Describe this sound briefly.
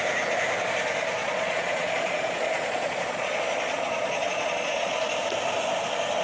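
00 gauge model train running along the garden track.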